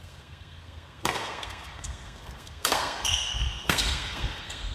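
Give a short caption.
Badminton rackets hitting a shuttlecock in a rally.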